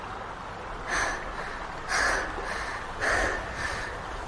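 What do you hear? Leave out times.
A girl's heavy, ragged breathing.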